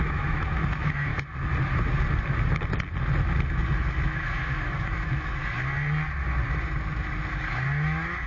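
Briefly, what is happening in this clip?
Snowmobile engine running under throttle, its pitch rising and falling as the rider speeds up and eases off.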